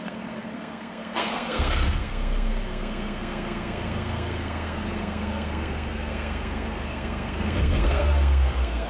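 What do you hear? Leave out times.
Toyota GR Yaris turbocharged 1.6-litre three-cylinder heard through its stock exhaust.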